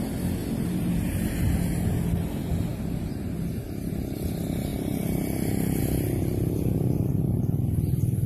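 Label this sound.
vehicle engine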